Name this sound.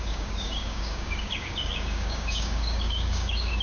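songbird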